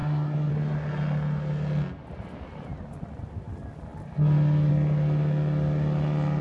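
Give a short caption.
Cruise ship's horn sounding two long blasts on a deep, steady note.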